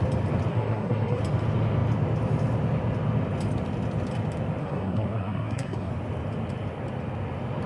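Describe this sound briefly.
HGV lorry's diesel engine and tyre noise heard from inside the cab, a steady low drone while driving in slow motorway traffic.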